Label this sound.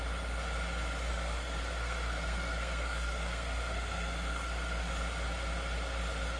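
heat gun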